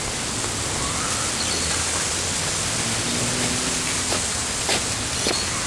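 Steady hiss of outdoor background noise on the camera's microphone, with a few faint short clicks in the last two seconds.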